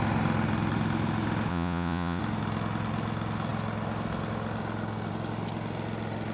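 Westinghouse iGen 4500 inverter generator's single-cylinder engine running steadily in eco mode with no load, an even hum that slowly gets quieter as the microphone moves away from it.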